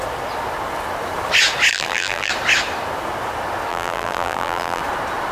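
A bird gives a quick run of five harsh squawks about one and a half seconds in, over steady outdoor background hiss.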